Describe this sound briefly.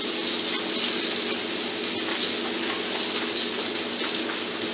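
Steady hiss like a pan sizzling, with a steady low hum underneath and a few faint light clicks from burgers being handled on a plate.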